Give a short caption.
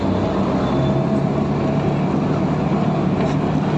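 Auto-rickshaw engine running steadily, with a low hum and road noise, heard from inside the passenger compartment while riding.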